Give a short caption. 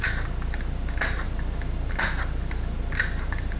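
A deck of tarot cards being shuffled by hand.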